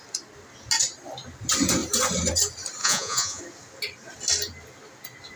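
A metal spoon scraping and knocking against a large aluminium pot as cooked rice is turned over and mixed, in a string of separate clicks and scrapes.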